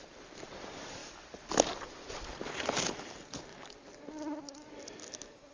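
A flying insect buzzing near the microphone, a faint steady hum that comes in about three and a half seconds in. Before it come two short rustling knocks, the loudest sounds here.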